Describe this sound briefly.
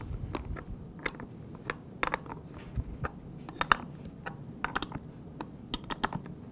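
Irregular light metallic clicks of a wrench turning the nut on the saddle clamp of a bicycle seat post, tightening it.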